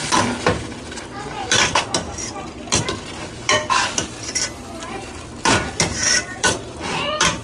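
Metal slotted spoon scraping and clinking against a steel pot as marinated chicken is stirred into fried onions, in irregular strokes over a faint sizzle.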